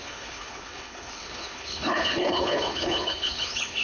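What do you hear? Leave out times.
An animal calling.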